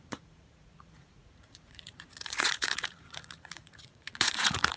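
A trading card pack's wrapper being torn open by hand, crinkling and tearing in irregular bursts. There is one short tick about a third of a second in. The crackle starts about two seconds in and is loudest near the end.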